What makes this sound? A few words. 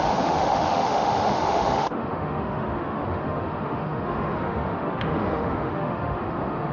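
rain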